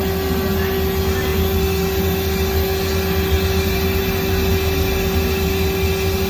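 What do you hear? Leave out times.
Steady machine hum with one constant mid-low tone and a low rumble beneath it, from the idle lathe and shop equipment.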